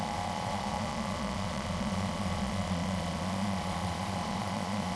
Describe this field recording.
fan on wood, (zoom h2, contact mic)